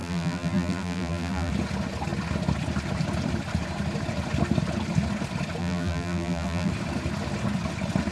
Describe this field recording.
stream running under farm, SDRLP project funded by The Heritage Lottery Fund